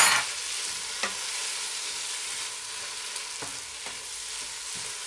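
Onion-tomato masala sizzling steadily in a nonstick pot as a wooden spatula stirs in fresh mint and coriander leaves. A loud scrape of the spatula comes at the start and a short knock about a second later, then lighter scrapes over the sizzle.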